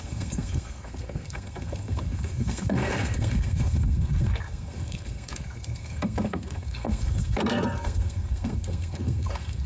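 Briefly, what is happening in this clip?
Water sloshing and splashing with scattered knocks as a trap is set in the water. Wind rumbles on the microphone.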